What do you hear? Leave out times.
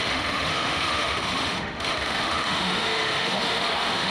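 Hand-cranked winch on a pickup-mounted crane being wound to hoist a bundle of three concrete posts, its ratchet clicking steadily as it takes the load.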